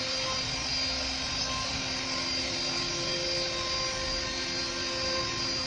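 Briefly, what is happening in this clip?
A CNC router's spindle whining steadily as its cutter carves panel grooves into a teak door, with a few held tones that fade in and out.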